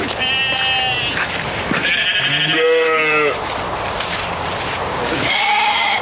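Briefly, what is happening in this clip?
A lamb bleating repeatedly.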